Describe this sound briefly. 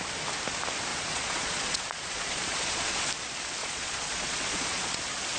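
Heavy hail of small stones, about 5 mm across, pelting a street, lawns, trees and parked cars.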